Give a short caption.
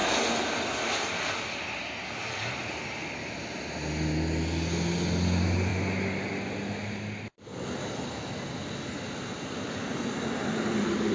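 Airbus A320neo jet engines whining as the airliner comes in low to land and passes by.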